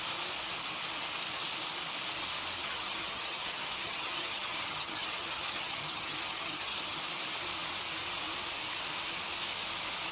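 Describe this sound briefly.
Steady rain, an even hiss with a few faint drop ticks.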